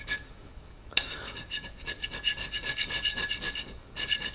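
Biax power scraper's blade scraping a metal surface plate in rapid, even strokes with a steady motor tone, taking down high spots to flatten the plate. It pauses just after the start, starts again with a click about a second in, and breaks off briefly near the end.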